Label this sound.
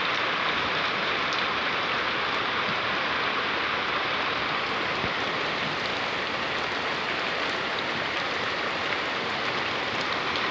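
rain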